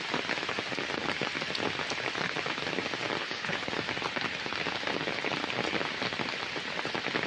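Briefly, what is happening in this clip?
Heavy rain falling steadily on standing floodwater and a waterlogged dirt path, a dense, even patter of drops.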